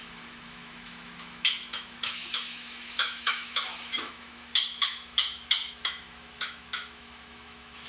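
Metal clamping fixture of a waterproof sock tester being handled: a run of about a dozen sharp clicks and knocks starting about one and a half seconds in, over a steady low hum. A short hiss comes a little under two and a half seconds in.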